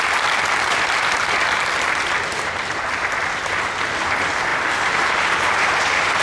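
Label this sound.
applause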